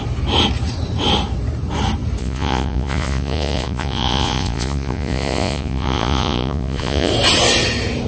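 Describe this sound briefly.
An Aldabra giant tortoise breathing right at the microphone: a run of short breathy puffs.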